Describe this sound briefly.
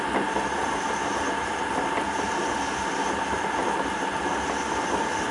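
Small lathe running steadily with a whine while a cutting bit turns an O-ring groove into a spinning acetal rod.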